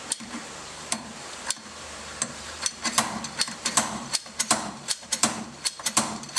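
Slide hammer on a gear puller jerked back again and again, its sliding weight clanking against the stop to pull a MerCruiser gimbal bearing out of its housing. The first few blows are widely spaced, then they come about twice a second. The bearing is stuck and not yet coming free.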